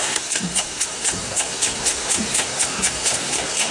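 Airsoft gunfire: an even run of sharp clicks, about four or five a second, over the rustle of gear and clothing as the player moves.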